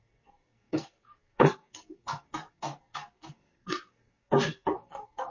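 Knife chopping parsley and pine nuts on a cutting board: a run of quick, even knocks, about three a second.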